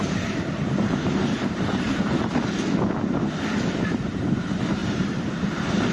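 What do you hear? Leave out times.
A container freight train's wagons rolling past close by: a steady, loud rumble of steel wheels on the rails, broken by repeated short clatters.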